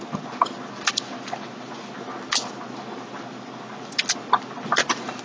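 Fluffy slime being handled: scattered faint clicks and small pops, a few single ones and then a quick cluster near the end.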